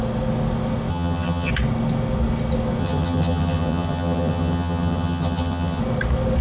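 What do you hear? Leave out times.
Scattered clicks from a computer mouse and keyboard.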